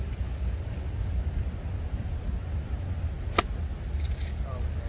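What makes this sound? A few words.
golf club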